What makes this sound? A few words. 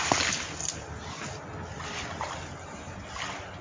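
splash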